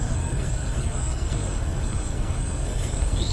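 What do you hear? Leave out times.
Nature ambience: a steady high-pitched insect drone.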